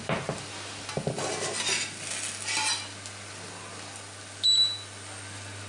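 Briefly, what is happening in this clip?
A metal spatula knocking against a frying pan.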